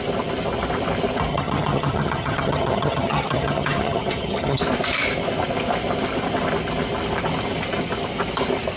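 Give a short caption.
Beef stew simmering in a wide pan with a steady bubbling hiss.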